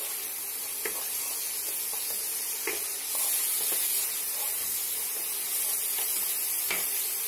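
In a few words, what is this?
frying masala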